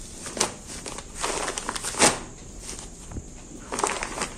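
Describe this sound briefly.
Rustling of a folded linen cotton saree as hands smooth and turn it over.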